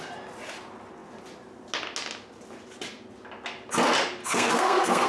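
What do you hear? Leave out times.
Steel hand tools clanking on the tractor's steering linkage.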